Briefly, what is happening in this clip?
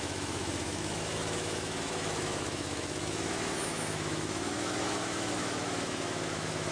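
Freshly reassembled Chevrolet Corvair air-cooled flat-six running on an engine stand, just after starting.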